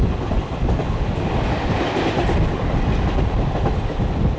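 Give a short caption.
Express train hauled by WCAM-1 electric locomotive 21810 running at top speed: a loud, steady rumble of wheels on rails, with faint clattering over the track.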